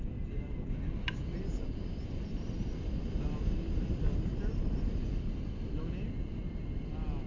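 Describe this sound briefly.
Wind rushing over the camera microphone as a tandem paraglider flies: a steady, loud, low-pitched buffeting.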